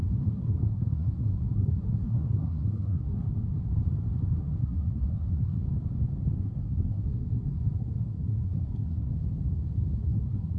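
Concrete mixer truck's diesel engine running, a steady low rumble with no distinct knocks or bangs.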